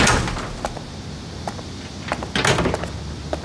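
Wooden door being opened, loudest in the first half-second, then a second, quieter noise about two and a half seconds in.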